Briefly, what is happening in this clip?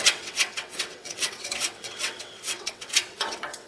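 Hand ratchet wrench clicking rapidly while loosening bolts.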